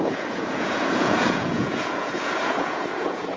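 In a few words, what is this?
jet airliner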